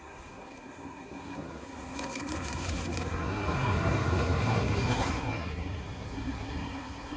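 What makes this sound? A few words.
freight train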